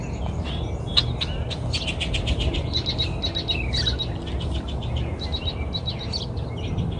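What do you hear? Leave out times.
Many small birds chirping and twittering around a colony bird house.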